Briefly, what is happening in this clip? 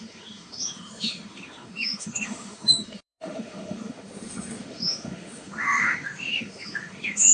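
Assorted small garden birds chirping and calling, many short high notes and whistles scattered throughout, over a low steady background hum.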